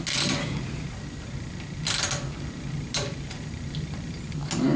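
Ratchet wrench clicking in about four short bursts spread over a few seconds, turning a rocker arm nut on a Chevy 350 small-block to set the valve lash.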